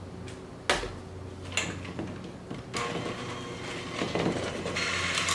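A couple of sharp knocks, then an electric hand mixer starts about two and a half seconds in and runs steadily, beating powdered sugar into strawberry frosting in a stainless steel bowl.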